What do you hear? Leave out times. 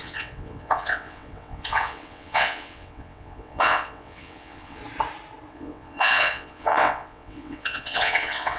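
Scattered clinks, knocks and scrapes of a metal ladle and glass bowl against a plastic sieve and pot, with dripping liquid, as grated coconut is pressed through the sieve to strain out coconut milk.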